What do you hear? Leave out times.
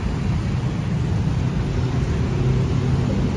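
Steady low rumble of city street traffic, with cars and motorbikes running past.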